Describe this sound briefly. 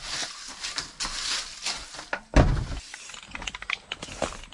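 Dry leaves rustling and scraping as they are cleared out of a hunting blind, with knocks against the blind.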